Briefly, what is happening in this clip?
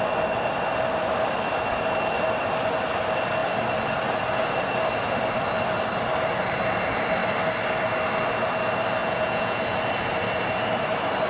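Boeing 767 airliner's twin jet engines running at taxi power: a steady whine over rushing noise.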